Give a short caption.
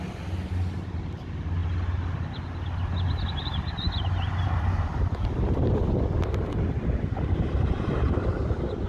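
Wind buffeting the microphone.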